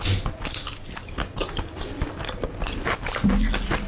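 Close-miked chewing of a large mouthful of khichdi eaten by hand, with many small wet clicks and smacks of the mouth. A brief low hum comes about three and a half seconds in.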